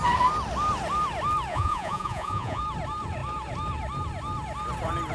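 Police car siren sounding a fast yelp, its pitch rising and falling about four times a second.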